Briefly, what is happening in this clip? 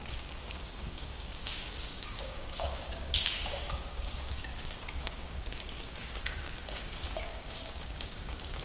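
Water dripping in a cave: drops falling at irregular intervals, several of them landing as short pitched plinks.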